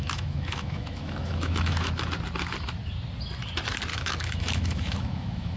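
Crinkling and rustling of MRE pouch packaging being handled and mixed, a dense run of irregular crackles and clicks.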